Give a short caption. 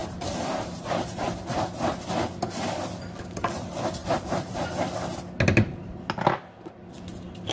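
Spatula stirring crisp rice cereal into melted marshmallow in a stainless steel pot: dry rustling and scraping in spells with short pauses, and now and then a sharp click of the spatula against the pot.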